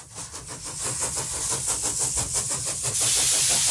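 A steam engine running with a fast, even exhaust beat, fading in. A steady hiss of steam joins about three seconds in.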